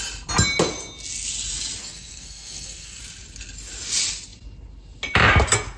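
Dry steel-cut oats poured from a stainless steel measuring cup into an empty ceramic slow-cooker insert, a steady pattering hiss of falling grain for a few seconds. Near the end come several loud clinks and knocks as the metal cup and the oat can are set down.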